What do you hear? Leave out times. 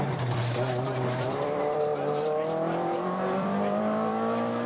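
In-cabin sound of a Volkswagen Golf II GTI 16V rally car's 16-valve four-cylinder engine revving hard through the gears. Its pitch climbs and drops back at each upshift.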